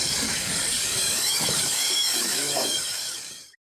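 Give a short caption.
Boat motor running steadily with a wavering whine and a few irregular knocks.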